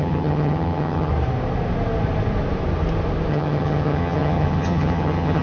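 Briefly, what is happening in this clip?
City bus engine idling steadily.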